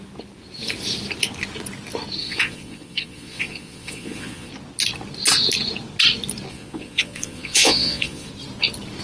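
A person chewing a mouthful of sandwich close to the microphone, with scattered wet mouth clicks and smacks, a few sharper ones in the second half.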